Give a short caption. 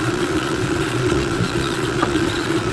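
Voron V2.4 3D printer printing at high speed: a steady whir of its toolhead cooling fans and blower, with the stepper motors' whine as the toolhead moves rapidly back and forth.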